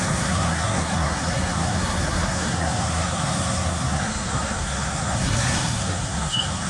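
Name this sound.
vehicle engine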